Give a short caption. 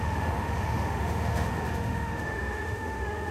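Portable car tyre compressor (air pump) switching on and running steadily: a buzzing motor hum with a thin high whine.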